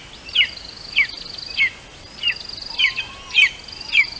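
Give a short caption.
Eagle chick on its nest calling.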